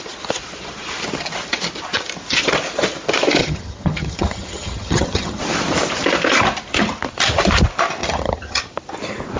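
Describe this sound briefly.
Handling noise from VHS tapes and their plastic cases being picked up and moved: quiet rustling broken by scattered clicks and knocks.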